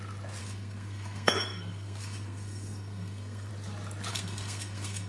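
Herb tea pouring from a glass jug into china teacups, with one sharp ringing clink of glass against china about a second in. A steady low hum runs underneath.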